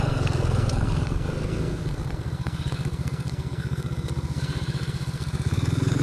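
Honda Cub's single-cylinder four-stroke engine running under way, with wind and road hiss. The engine note drops about one and a half seconds in and comes back up near the end.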